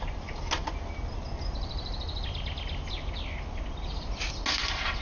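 A single sharp airgun shot crack about three-quarters of the way through, after two fainter sharp clicks near the start. In between, a small songbird sings a quick trill of repeated high chirps.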